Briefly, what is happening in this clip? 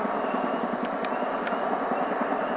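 Distant drone of a C-130 tanker and Chinook helicopters flying overhead, slowly fading as they move away.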